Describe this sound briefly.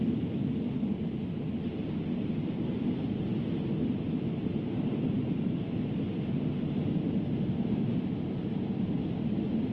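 Train running, heard from on board: a steady, unbroken low rumble.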